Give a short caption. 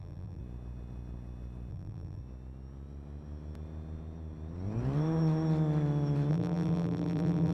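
Quadcopter's electric motors and propellers turning slowly at idle.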